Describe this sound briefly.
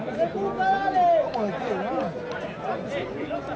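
Several voices calling and chattering over one another, no words clear.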